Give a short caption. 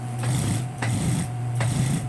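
Industrial sewing machine running while a seam is stitched along the piping line. Its motor gives a steady low hum.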